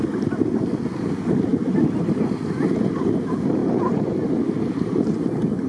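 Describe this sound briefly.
Steady low rumble of wind buffeting the microphone, mixed with the motor and wake of a rigid inflatable boat towing an inflatable tube close by.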